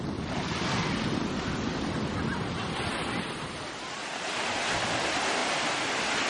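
Small sea waves breaking and washing up a sandy beach, the surf hiss swelling and easing every second or two. Wind buffets the microphone with a low rumble through the first half.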